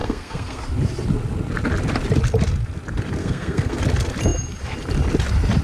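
Mountain bike ridden fast down a rough dirt trail: a steady rush of wind on the action camera's microphone over constant, irregular clatter and knocks of the tyres and bike on rocks and ruts.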